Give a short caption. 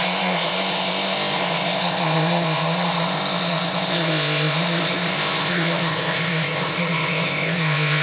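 Stihl chainsaw running at high revs while cutting through seasoned oak logs, its engine note sagging slightly as the chain bites.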